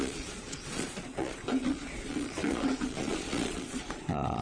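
Paper pages of an old bank passbook being handled and turned, with scattered faint chicken calls in the background and a short, louder call near the end.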